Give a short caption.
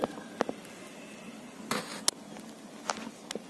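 Irregular sharp clicks and short scraping, crackling rustles close to the microphone.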